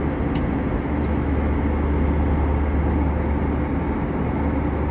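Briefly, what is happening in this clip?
Steady drone of a jet airliner cabin in cruise, heard from a window seat beside the wing-mounted turbofan engine: a strong low hum under a rushing airflow noise.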